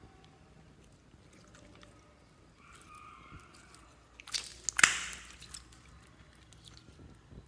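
Clear slime studded with plastic pearl beads, squeezed and stretched by hand: soft wet squishing with scattered small clicks, then a short burst of loud sharp clicks and pops about four and a half seconds in.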